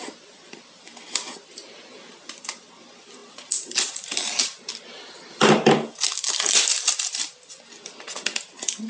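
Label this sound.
plastic wrap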